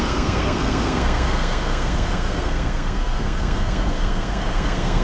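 Car heater fan blowing on full, a loud steady rush of air inside the cabin as the cold car is warmed up.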